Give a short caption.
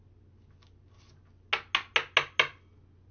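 A clear plastic card holder being handled.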